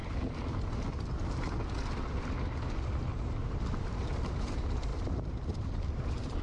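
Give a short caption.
Loud, steady wind rush on the microphone of a handlebar-mounted camera, with the tyre and trail noise of a mountain bike riding down a dirt trail.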